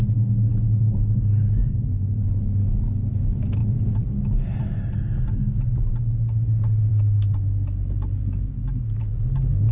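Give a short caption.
A car's engine heard from inside the cabin while driving. It runs steadily for stretches, and its pitch climbs and falls back several times as the car accelerates.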